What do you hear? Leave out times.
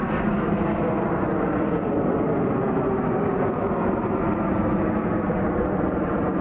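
The jet engines of a nine-plane formation of CT-114 Tutor jets flying overhead: a steady rushing drone whose tone slowly shifts as the formation moves across the sky.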